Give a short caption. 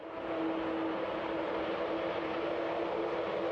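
Avro Vulcan jet bomber's four Bristol Olympus turbojets on a vintage take-off recording.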